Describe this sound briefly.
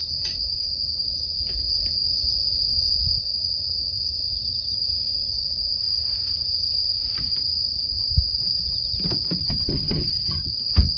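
A steady, unbroken high-pitched insect chorus runs throughout. Now and then it is broken by short knocks and thumps.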